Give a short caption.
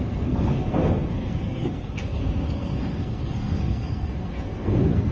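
Heavy trucks driving off a ferry's ramp.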